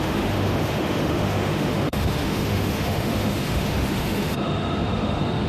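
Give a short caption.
Bell UH-1Y Venom helicopter running on the ground, its turbine engines and rotor making a loud, steady noise.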